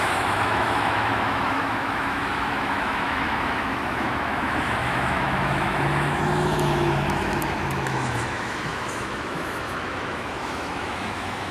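Steady road traffic noise from a nearby highway. A vehicle's engine drone swells in the middle and fades out as it passes.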